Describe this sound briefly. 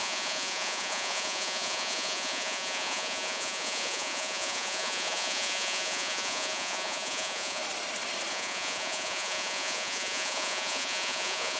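A steady engine drone with hiss, unchanging throughout, like a vehicle idling.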